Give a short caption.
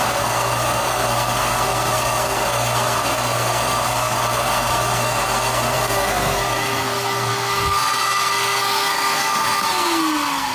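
Bench belt-and-disc sander running.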